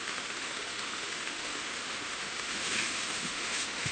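Steady rain falling on a tent's fabric, heard from inside as an even hiss. Some rustling of a foam sleeping mat being folded comes in over it in the second half.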